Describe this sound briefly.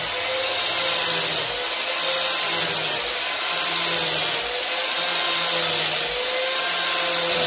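Corded angle grinder with an abrasive disc running and sanding down a wooden axe handle held in a vise, the grinding noise rising and falling as the disc is worked against the wood in short strokes.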